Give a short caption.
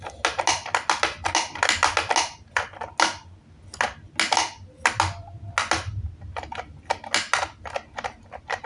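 Plastic clicking and rattling of a LEGO Technic joystick linkage being worked by hand, driving the orange levers of a LEGO remote.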